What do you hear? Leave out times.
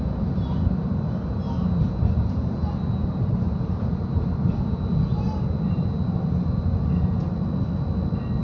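Interior running noise of a Seattle streetcar.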